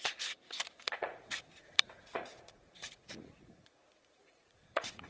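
Irregular sharp knocks and scuffs from a hiker's footsteps on wooden railway-tie steps and from handling of the camera, pausing for about a second near the end.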